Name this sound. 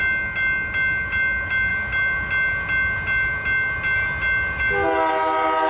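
train horn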